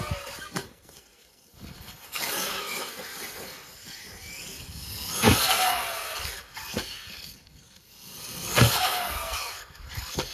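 Traxxas E-Revo 2.0 RC monster truck on 6S jumping again and again. Its electric motor's whine builds under throttle to a sharp, loud hit as it leaves the ramp, a falling whine follows while it is airborne, and then a lighter thud comes on landing. This happens three times.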